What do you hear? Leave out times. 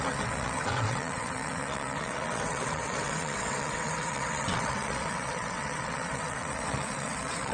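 Komatsu hydraulic excavator's diesel engine running steadily, under scattered sharp clunks and knocks from the working machine.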